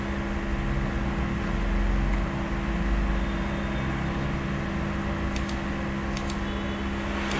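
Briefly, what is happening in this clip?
Steady machine hum, such as a computer fan or air conditioner, with a low fixed tone. Over it come about ten sharp computer-mouse clicks, some in quick pairs.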